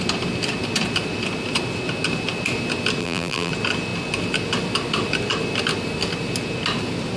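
Flat-blade screwdriver tightening a lug screw in an electric meter socket: a run of irregular light clicks, two or three a second, as the blade works in the screw, stopping a little before the end.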